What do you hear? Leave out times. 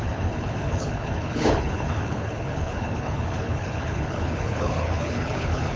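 Otis Gen2 machine-room-less lift car travelling down, a steady low rumble of the ride heard inside the car.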